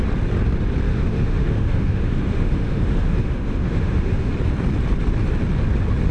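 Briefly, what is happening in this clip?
Steady wind rumble and road noise on the microphone while riding a Kymco Xciting 500 maxi-scooter at speed, loud and unchanging.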